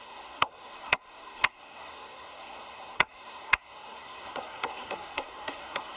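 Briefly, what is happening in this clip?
Hand chisel being struck into a wooden log to cut a joint.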